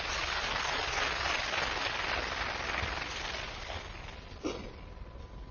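Snooker audience applauding. It starts at once and dies away after about four seconds.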